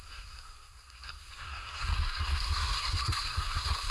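Skis hissing over wind-packed snow, with heavy wind buffeting on the action camera's microphone that grows louder about two seconds in.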